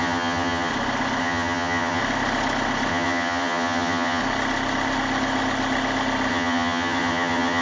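Heavy snowplow's engine idling steadily, an unchanging loud drone.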